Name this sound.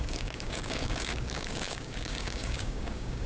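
plastic sleeve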